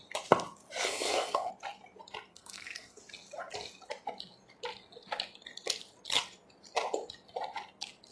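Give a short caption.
Close-miked eating by hand: wet chewing and mouth smacks over a mouthful of chole (spiced chickpea curry), with fingers mixing the curry on the plate. Short irregular clicks and smacks, a few louder ones standing out.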